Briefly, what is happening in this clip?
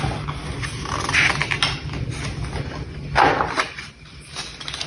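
Pages of a picture book being turned and handled: soft paper rustling.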